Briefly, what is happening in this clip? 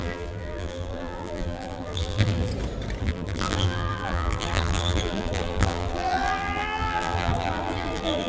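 Badminton rally sounds in a large gym: sharp racket-on-shuttlecock hits and thuds of players' feet on the wooden court, scattered irregularly, with chatter and calls from players echoing in the hall.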